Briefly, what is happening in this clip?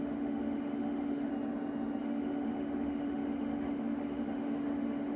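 Steady hum from a rack of running HP microwave test instruments, with a few short sharp clicks from their front-panel keys being pressed.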